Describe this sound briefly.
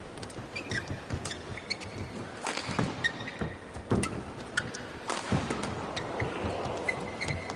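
Badminton rallies: racquets strike the shuttlecock in sharp, irregular cracks.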